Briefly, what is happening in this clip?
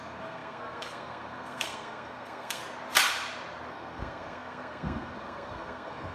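Senco F-18 cordless 18-gauge finish nailer firing nails into window trim.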